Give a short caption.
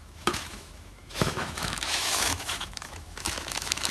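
Packaging being handled and crinkled.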